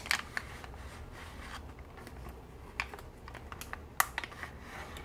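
A small cardboard box being opened by hand, its inner tray sliding out of the sleeve: light scrapes of card with scattered sharp clicks, the sharpest about four seconds in.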